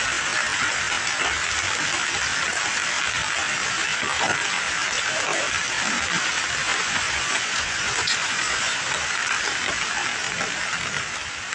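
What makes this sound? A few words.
rain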